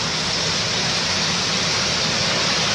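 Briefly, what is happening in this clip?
Load of coal sliding and pouring out of a tipped dump truck body, a steady rushing hiss over the truck's engine running.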